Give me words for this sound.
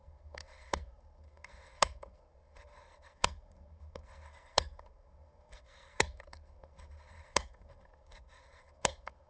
Sound effects > Objects / House appliances
MECHMisc-Blue Snowball Microphone, CU Pencil Sharpener, Mechanical, Switch Pencil Holes Nicholas Judy TDC
A mechanical pencil sharpener switching pencil holes.